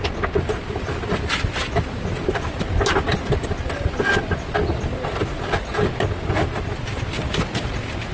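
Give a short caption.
Scattered light knocks and taps on wood.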